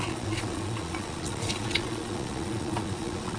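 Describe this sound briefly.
Scattered light clicks and taps as a small tinplate live-steam model locomotive and its parts are handled on a bench.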